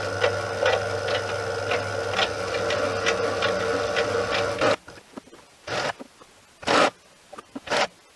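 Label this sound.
lathe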